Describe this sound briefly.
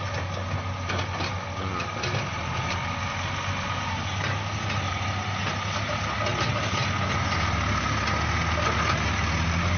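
Light diesel dump truck, loaded with soil, driving over rough dirt with its engine running steadily.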